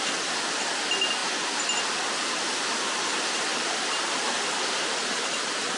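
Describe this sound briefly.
Steady rush of a mountain stream running over rock slabs and small cascades.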